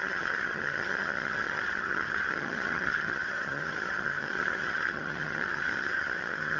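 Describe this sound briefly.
Jet ski engine running steadily under way, over a constant rush of water and wind.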